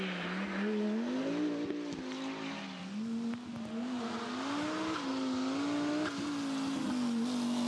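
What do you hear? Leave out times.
Turbocharged inline-five engines of Audi Quattro rally cars at full throttle, the engine note climbing through the revs and dropping back at each gear change or lift, over and over.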